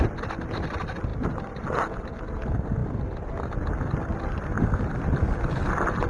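Wind buffeting the camera microphone on a fast mountain-bike descent, mixed with the tyres rolling and skidding over a loose dirt trail and the bike rattling over bumps.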